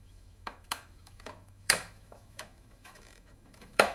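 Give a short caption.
Scattered light clicks and knocks of hand tools and the plastic air box being worked loose from a scooter's engine compartment.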